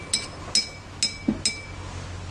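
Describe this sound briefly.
A paintbrush clinking against the rim of a glass water jar as it is rinsed.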